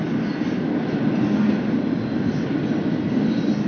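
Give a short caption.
BNSF intermodal freight train rolling past: a steady low rumble of steel wheels on rail, with brief high wheel squeals now and then.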